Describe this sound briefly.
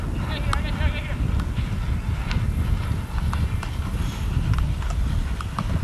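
Hoofbeats of polo ponies galloping over grass turf, with voices in the background.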